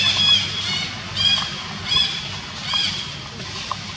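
A series of short, high-pitched squeaky calls from an animal, about five of them in three seconds, over a low, steady hum; the calls stop about three seconds in.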